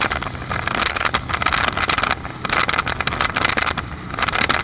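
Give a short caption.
Powerboat running fast over open water: a continuous noisy rush of engine, wake and spray, with wind buffeting the microphone in quick irregular gusts.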